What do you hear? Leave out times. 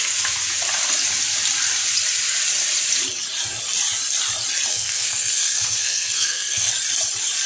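Sliced onions sizzling in hot oil in a non-stick frying pan, a steady hiss.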